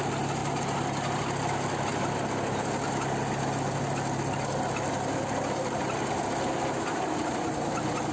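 Tractor engine running steadily while its front-mounted reaper cuts standing wheat, the cutter's mechanical clatter mixed in with the engine. The low engine hum fades about seven and a half seconds in.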